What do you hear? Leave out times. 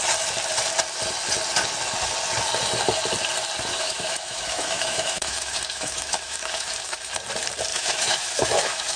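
Chopped bacon sizzling in a little oil in a Trangia pan, stirred and scraped with a wooden spoon.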